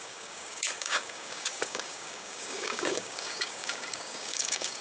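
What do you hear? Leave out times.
Scattered sharp clicks and snaps of electrical wire and small connectors being handled and worked with hand tools.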